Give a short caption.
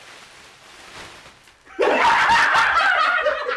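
A plastic bag rustling as it is pulled off someone's head.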